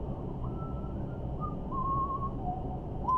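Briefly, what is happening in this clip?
A man whistling an idle tune with his lips: one clear pitch stepping from note to note, with a couple of short warbles along the way.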